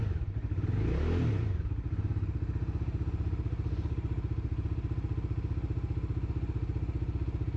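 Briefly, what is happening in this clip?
Bajaj Dominar 400's single-cylinder engine idling steadily after a start.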